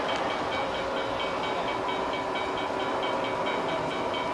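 Model freight train running steadily along its track, wheels rumbling, while a model grade-crossing bell rings over it in a quick, even repeat of about five strikes a second.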